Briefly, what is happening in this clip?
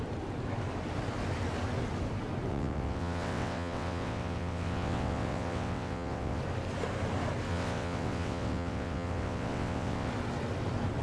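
Wind on the microphone and water washing at the shoreline, with a faint steady low drone from the approaching Super-class ferry ELWHA.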